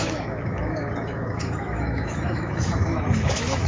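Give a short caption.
Street sound: a car engine running on the road, a steady low rumble.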